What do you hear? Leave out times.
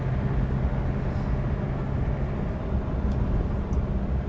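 Jeep engine running with a steady low hum under road and tyre noise, heard from inside the cabin while driving.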